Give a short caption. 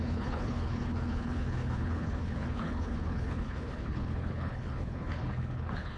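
Heritage diesel locomotive engine running under power.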